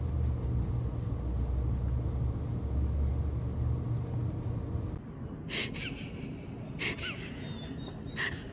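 Dogs breathing: a slow, low rumbling breath, then, after a cut, four short, sharp breath sounds.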